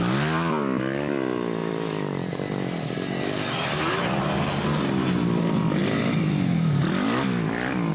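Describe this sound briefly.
Off-road trail motorcycles riding a dirt track, engines revving up and dropping back over and over as the throttle opens and closes, one bike after another.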